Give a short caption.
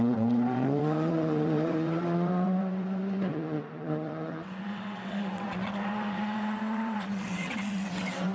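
Škoda Fabia R5 evo rally car's turbocharged 1.6-litre four-cylinder engine at full attack, passing by several times: revs climb and drop back sharply with quick gear changes, between stretches of a steady held note.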